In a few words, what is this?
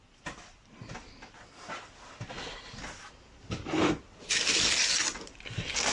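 dry leaves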